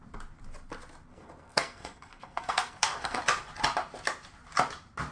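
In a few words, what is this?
card holders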